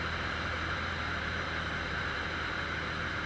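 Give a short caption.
A Cessna 150's four-cylinder Continental O-200 engine and propeller droning steadily in flight, heard inside the cabin, with a steady hiss over the low drone.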